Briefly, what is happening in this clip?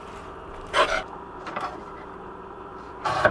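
Spatula stirring minced salmon larb in a frying pan.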